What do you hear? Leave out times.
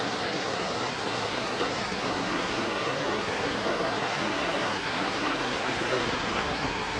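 Mistaya River rushing through its narrow canyon.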